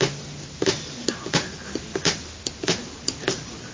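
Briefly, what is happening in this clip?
Punch needle stabbing through fabric stretched taut in an embroidery hoop while outlining with yarn.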